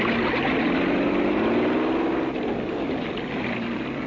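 The Chrysler Marsh Screw Amphibian's engine running under load, its pitch rising, then falling and rising again, over the churning of water from its screw drums.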